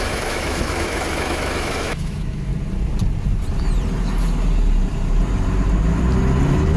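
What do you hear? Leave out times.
Truck engine and road noise while driving.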